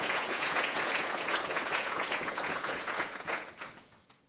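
A small crowd applauding, the clapping dying away over the last second or so.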